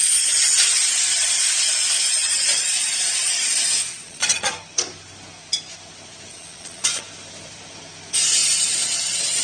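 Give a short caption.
Automatic bagging machine running, clicking and clacking, with a steady high hiss that comes and goes in three long stretches and starts and stops abruptly.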